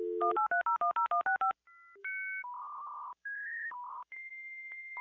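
Dial-up modem connecting over a phone line: a dial tone, then a quick string of about ten touch-tone digits, followed by the handshake's answer tones and hissing screeches, with a steady high tone broken by regular clicks near the end.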